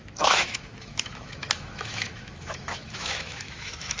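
Thin clear plastic food trays set down and pushed across tiles: a loud scrape about half a second in, then scattered sharp plastic clicks and rustles.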